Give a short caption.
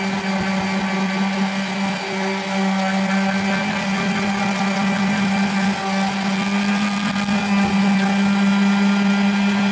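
Electric palm sander running steadily as it sands the charred wood slats of a stool seat.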